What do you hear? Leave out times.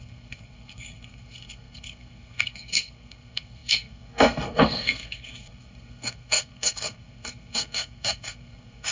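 Handling and working on small snap-fit plastic model kit parts.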